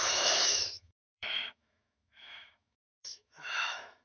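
A loud hissing whoosh, like a jet taking off, as the Iron Man figure flies away; it stops about a second in. Four short, breathy puffs follow, with silence between them.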